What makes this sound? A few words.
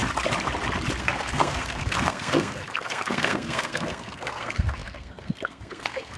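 fish splashing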